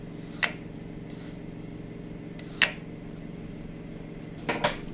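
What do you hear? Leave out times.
A thin-bladed handsaw cutting wood in short, irregular strokes inside the throat of a wooden hand plane, with scattered sharp clicks.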